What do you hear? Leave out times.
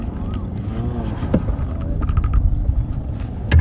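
Handling noise on a small aluminium fishing boat as the fishing line is hauled in by hand, over a steady low rumble: scattered clicks.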